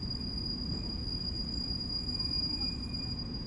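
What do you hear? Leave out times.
Subway train running on the rails.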